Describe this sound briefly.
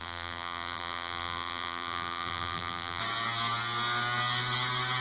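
Small brushed electric motor from a 1960s palm massager spinning up as the variac voltage is raised toward its maximum: a whine that rises steadily in pitch over a low hum, growing louder throughout.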